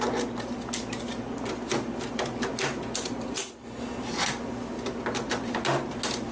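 Dell PowerEdge 2850 server's plastic cooling-fan modules being pressed into their slots in the chassis by hand: irregular sharp plastic clicks and knocks as the fans seat and snap into place.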